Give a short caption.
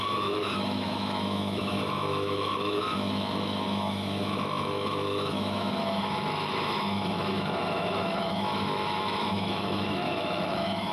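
Radio and TV sets giving out a steady droning buzz and hiss of reception interference, as the signal from transmitters swinging on a pendulum comes and goes.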